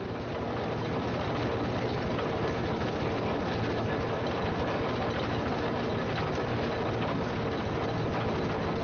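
Single-expansion twin-cylinder steam engine of a 1912 Waterous 12-ton road roller running, with a steady, fast, even beat from its motion and exhaust.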